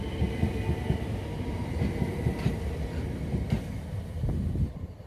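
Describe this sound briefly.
Southern Class 377 Electrostar electric multiple unit accelerating away, its traction motors giving a whine that rises slowly in pitch over a steady rumble.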